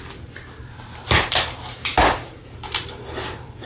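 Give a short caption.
Cardboard record mailer being opened and handled: scattered scrapes, rustles and knocks of cardboard packing.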